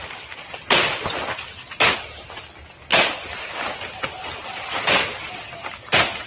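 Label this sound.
blade chopping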